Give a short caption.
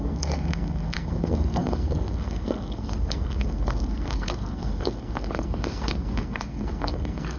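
Close-miked eating: a mouthful of rolled lahmacun on lavash being chewed.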